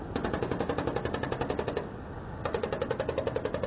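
Rapid automatic gunfire in two long bursts of about fourteen rounds a second, broken by a short pause about two seconds in.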